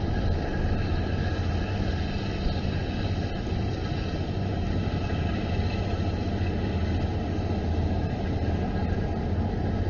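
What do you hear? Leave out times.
A steady low rumble.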